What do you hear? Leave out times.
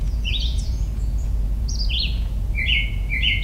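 Songbirds chirping and singing, many short high notes in quick succession, over a low steady background noise.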